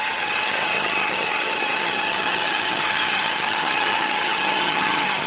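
Dual-action polisher running at speed, its yellow foam pad spinning against a microfiber towel held to it to wipe spent polish off the pad. The motor gives a steady whine that drops away near the end.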